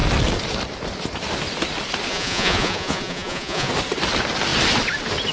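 Someone pushing through a dense thicket of dwarf bamboo: leaves and stems rustling, crackling and brushing against the body in an irregular run. Near the end a small bird starts a rapid chattering call of short high notes.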